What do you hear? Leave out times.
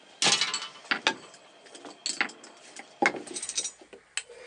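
Hand hammers striking hot iron on a steel anvil block in sharp, irregular blows with a metallic ring, as an axe head is forged.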